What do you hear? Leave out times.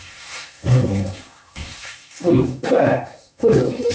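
Speech: short spoken phrases and voice sounds from people in a small room, in several bursts.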